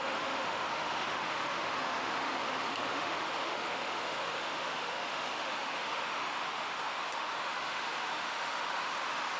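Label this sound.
vehicle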